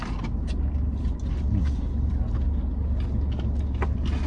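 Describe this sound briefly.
A person chewing and biting into a chicken sandwich.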